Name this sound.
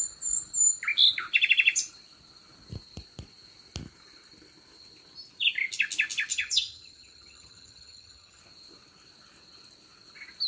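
nightingale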